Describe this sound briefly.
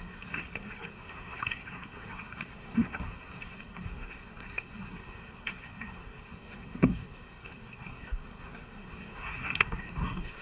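Racing canoe under paddle.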